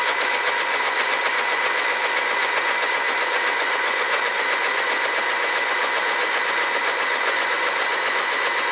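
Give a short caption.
Electric household sewing machine running continuously while it stitches a one-step automatic buttonhole through its buttonhole foot: a steady motor whine over rapid needle strokes.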